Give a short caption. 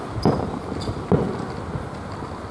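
Aerial fireworks shells bursting.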